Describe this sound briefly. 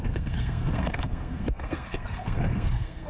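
Low rumble and rubbing from a moving handheld camera, with many small knocks and clicks, over indistinct voices.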